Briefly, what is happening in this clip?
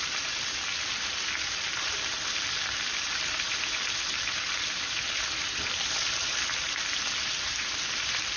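Beef roast searing in hot grease in a skillet.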